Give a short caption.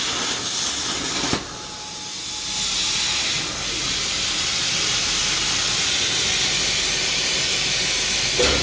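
CNC plasma cutting table's torch cutting steel plate: a steady, loud, crackling hiss of the plasma arc.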